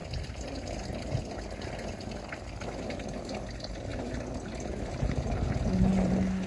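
A plastic sled sliding down a snow-covered sidewalk: a steady scraping rush that grows louder toward the end, with scattered faint clicks. A brief held vocal sound comes near the end.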